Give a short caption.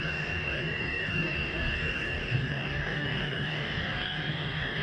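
McDonnell Douglas MD-82's Pratt & Whitney JT8D turbofan starting up.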